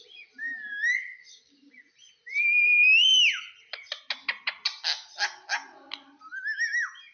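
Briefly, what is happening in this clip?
Rose-ringed parakeet whistling in short separate notes.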